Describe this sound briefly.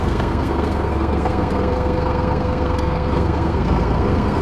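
City bus engine running at a stop, heard from inside the bus as a steady hum with several held tones.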